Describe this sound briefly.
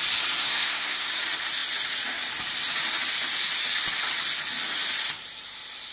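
CNC plasma cutter torch cutting steel sheet: two stretches of loud, steady hiss.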